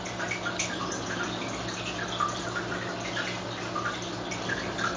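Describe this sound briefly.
Aquarium water trickling and dripping, with many small irregular plops over a steady low hum.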